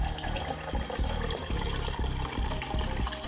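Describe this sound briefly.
Ginger beer liquid poured in a steady stream from a plastic bowl through a wire mesh sieve, splashing into a glass measuring jug as the jug fills.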